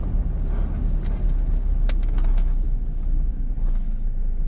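Car heard from inside the cabin while driving slowly: a steady low rumble of engine and tyres on the road, with a few brief clicks about two seconds in.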